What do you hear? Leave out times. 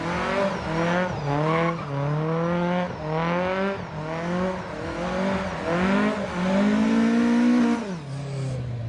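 A Mk2 Ford Escort's engine revving hard and dropping back over and over while it spins donuts, with its rear tyres squealing and smoking on the tarmac.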